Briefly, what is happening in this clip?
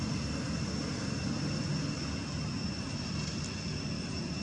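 Steady low rumble with a faint, constant high-pitched whine over it. It is even throughout, with no distinct knocks or calls.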